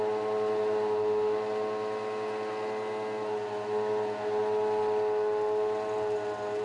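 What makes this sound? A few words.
vacuum truck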